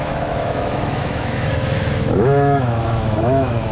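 50cc youth dirt bike engine heard from on board, running at part throttle along a trail. About two seconds in it revs up sharply and drops back, then blips briefly once more near the end as the rider works the throttle through a turn.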